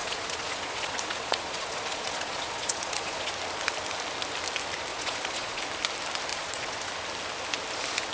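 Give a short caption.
Light rain pattering faintly on forest leaves: a steady soft hiss with scattered small ticks.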